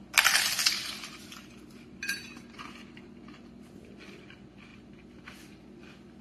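A loud crunch as a fried fish taco in a hard taco shell is bitten into, about half a second in, then a second, shorter crunch a little after two seconds and fainter crunching of chewing.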